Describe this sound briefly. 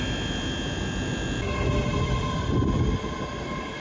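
Steady hum of a standing LNER Azuma train at a station platform, the sound changing abruptly a few times where shots are cut together.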